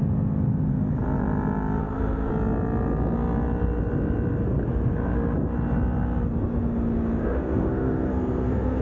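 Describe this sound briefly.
Kawasaki Ninja 250R's parallel-twin engine, fitted with new headers and exhaust, running under way with low wind rumble.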